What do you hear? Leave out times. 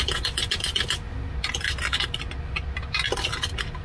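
Fine loose glitter being mixed in a container, a rapid dry rattle of many small ticks.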